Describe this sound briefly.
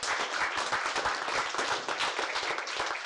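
A few faint taps.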